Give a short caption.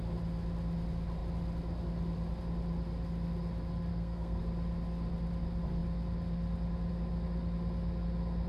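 Class 172 Turbostar diesel multiple unit running at speed, heard from inside the carriage: a steady underfloor diesel engine hum with wheel and track rumble.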